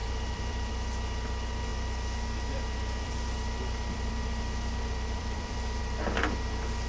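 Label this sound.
vehicle engine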